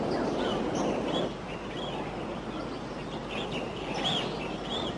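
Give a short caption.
Rainforest river ambience.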